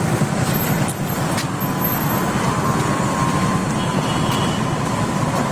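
Steady road traffic noise, a continuous low rumble of vehicles passing on a city avenue.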